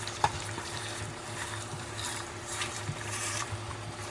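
An egg frying in butter in a thin metal frying pan, with faint crackling sizzle and a silicone spatula working under the egg against the pan; one sharp click about half a second in, over a steady low hum.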